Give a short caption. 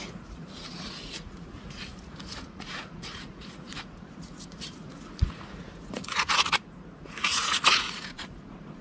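Trowel scraping clay mortar onto and along bricks: a run of short scrapes.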